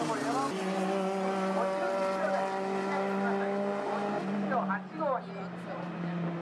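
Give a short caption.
Race car engines running hard at full throttle.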